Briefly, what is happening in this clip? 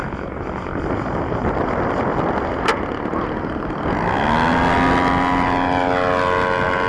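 Wind buffeting the microphone.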